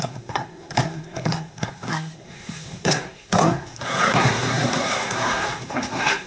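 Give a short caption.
Screwdriver and hands working on a blower room heater's sheet-metal casing, making scattered clicks, taps and small metal knocks.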